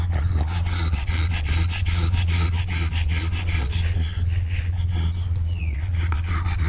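Pug panting hard with its tongue out, quick breathy pants several times a second, as a flat-faced dog does to cool down when hot and tired after play. A steady low hum runs underneath.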